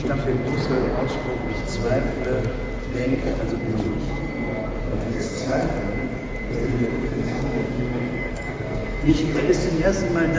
Düsseldorf, Grabbeplatz, museum - düsseldorf, grabbeplatz, k20 museum
inside the K20 museum for contemporary art at the front side during a beuys exhibition. johannes stüttgen a buys student and leader of the FIU giving a speech to some guests in front of the work zeige deine wunden
soundmap d - social ambiences, art spaces and topographic field recordings
24 January 2011, 15:04